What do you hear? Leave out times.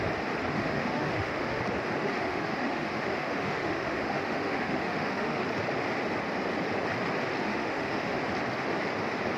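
Shallow mountain river rushing over rocks and boulders in a whitewater riffle: a steady, even rush of running water.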